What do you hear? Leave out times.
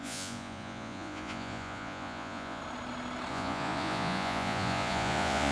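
Garbage truck's diesel engine running, its pitch rising in a long swell and falling back.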